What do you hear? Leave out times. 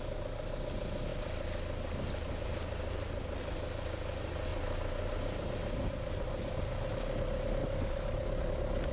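Old Jeep-style 4x4 driving off-road at low speed: its engine runs steadily with a low rumble, under a steady whine that lasts throughout.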